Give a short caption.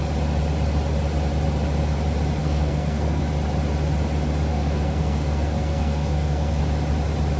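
Cessna 172 Skyhawk's piston engine and propeller droning steadily in flight, heard inside the cabin.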